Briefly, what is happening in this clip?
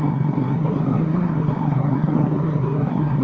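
Small motorcycle engine running steadily while riding over a rough dirt track.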